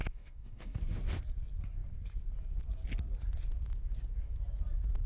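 Wind buffeting a handheld camera's microphone, a heavy low rumble with repeated knocks and rustles from the camera being handled; it cuts off abruptly near the end.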